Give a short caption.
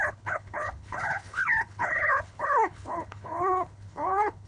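Three-week-old miniature dachshund puppies whimpering and squeaking almost without pause.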